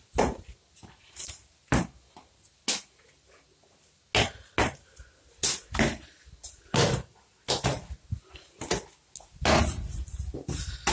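Footsteps climbing stone stairs in a narrow stone stairwell: irregular scuffs and knocks, some with a dull thud, at an uneven pace.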